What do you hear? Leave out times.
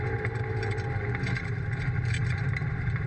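Polaris RZR side-by-side engine running on a gravel trail.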